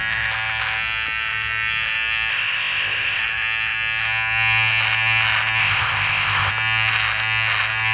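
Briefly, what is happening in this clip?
Rechargeable electric beard trimmer running with a steady buzz as it cuts beard stubble.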